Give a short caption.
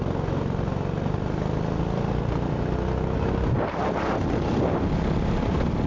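Intrepid racing kart's engine running on the move, its pitch rising and falling as the throttle opens and closes.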